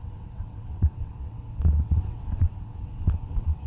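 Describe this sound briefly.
A few dull low thumps at uneven intervals.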